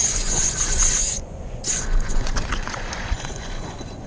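Zebco 33 spincast reel in use on a cast and retrieve: a high whirr lasting about a second and a half, a shorter one just after, then a run of small mechanical clicks.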